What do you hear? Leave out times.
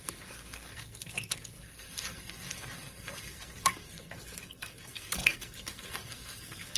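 Small wet splashes and handling sounds as a puppy is lathered in a stainless steel sink.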